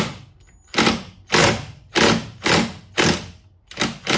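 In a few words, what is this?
impact wrench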